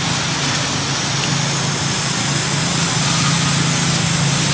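Steady low hum under an even hiss of background noise, with no distinct events.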